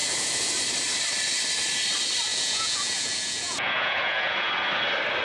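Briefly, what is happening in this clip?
Airbus A321's jet engines at take-off power on the runway: a steady loud rush with a high whine that slides slowly down in pitch as the airliner passes.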